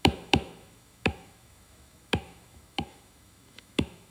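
Stylus tip tapping on a tablet's glass screen: about six sharp, irregularly spaced taps.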